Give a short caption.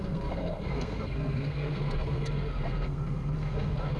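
Car engine and road noise heard from inside the cabin while driving, a low steady hum that changes pitch a few times.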